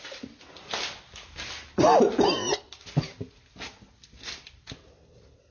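A person coughing harshly, two quick coughs about two seconds in, among faint clicks and rustles.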